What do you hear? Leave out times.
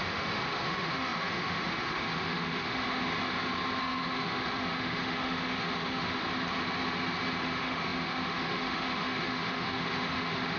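Diesel engines of fire engines running steadily at high revs to drive their water pumps, a continuous drone with a few steady tones.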